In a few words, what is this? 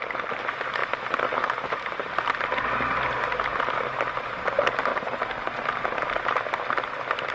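rain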